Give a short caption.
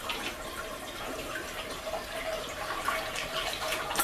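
An old toilet flushing.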